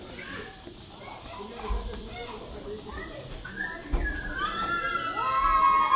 Essaouira, Baouakhir Mosquee, street life
Africa, Marocco, Essaouira, street